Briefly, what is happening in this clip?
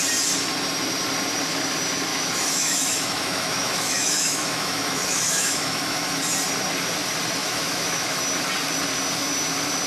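Machine cutting a white plastic feed screw: a spinning cutter shaves the helical flights of the screw turning in a lathe.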